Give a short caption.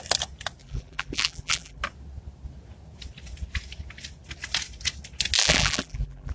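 Dry branches and twigs snapped by hand.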